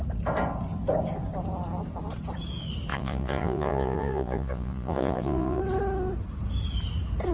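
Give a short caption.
Hens clucking.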